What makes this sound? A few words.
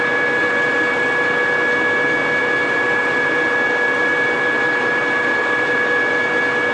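metal lathe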